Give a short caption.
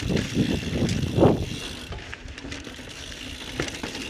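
Intense Recluse mountain bike ridden fast down dirt singletrack.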